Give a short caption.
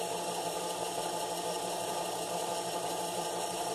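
Toy-car flywheel gear mechanism spinning two magnets beside a copper coil, running with a steady mechanical whir and hum that does not change.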